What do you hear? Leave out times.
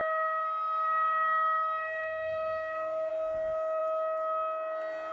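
Federal Signal 2001-DC rotating siren sounding a steady tone at full speed, its single horn turning so the sound slowly swells and fades as it sweeps past.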